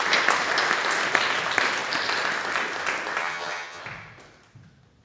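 Audience applauding a speaker's welcome, with steady clapping that fades away about three and a half seconds in.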